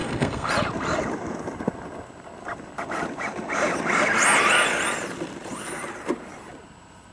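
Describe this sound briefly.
Electric 1/10 scale Ford F-150 Raptor RC truck with a brushless motor driving hard on packed snow.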